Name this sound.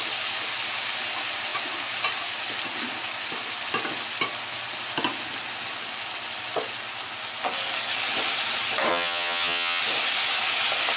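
frying food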